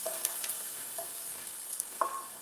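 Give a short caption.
Fried aubergine cubes scraped out of a hot non-stick frying pan with a wooden spoon: a fading oil sizzle with light scrapes and taps of the spoon on the pan.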